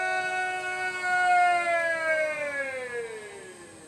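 A border guard's drawn-out shouted parade command: one long held note that slides down in pitch and fades away near the end.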